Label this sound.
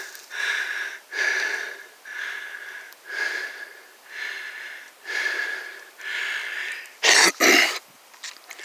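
breathing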